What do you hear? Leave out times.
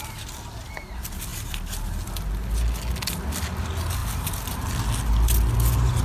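Wilted clematis stems and leaves crackling and rustling as they are handled and pulled away from a trellis, with scattered small clicks and two sharper ones.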